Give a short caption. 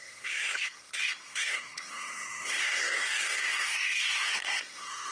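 Dremel rotary tool with a sanding drum running with a steady whine, grinding a dog's nails in several short passes. Each pass brings a louder gritty rasp with the motor's pitch dipping and wobbling as it loads against the nail.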